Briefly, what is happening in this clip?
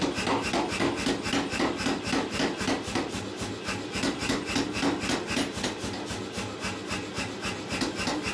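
Power hammer pounding a glowing steel bar in rapid, even blows, with a few brief pauses as the bar is repositioned.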